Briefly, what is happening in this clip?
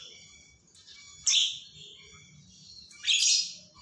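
Black-capped lory screaming.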